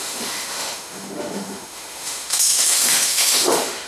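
A clear plastic bag crinkling and rustling as it is handled. The crinkling is loudest from about two and a half seconds in, after some lighter handling noise.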